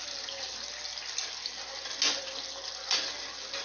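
Chicken frying in a metal kadai, a steady sizzle, with three sharp metal clinks of a spoon against the pan, the loudest about two seconds in, as ginger-garlic paste is added.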